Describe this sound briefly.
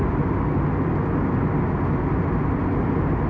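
Cabin noise inside an Airbus A321neo airliner in flight: a steady, even rumble of engine and airflow noise with a faint steady hum.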